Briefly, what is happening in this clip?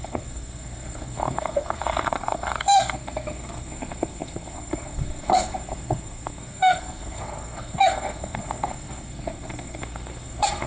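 A dog chewing a squeaky rubber chicken toy.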